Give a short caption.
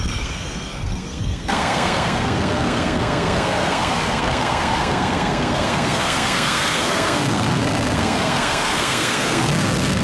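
Jet engines of Navy fighter aircraft running on an aircraft carrier's flight deck, heard in several edited clips that change abruptly.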